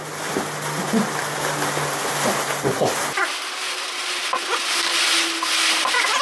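Light knocks, taps and scrapes of thin plywood strips being handled and laid on a board, over a steady hiss, with the knocks most frequent near the end.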